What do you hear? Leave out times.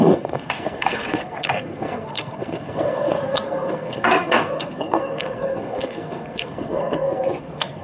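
Close-miked chewing and mouth sounds of a person eating spicy noodles with cauliflower.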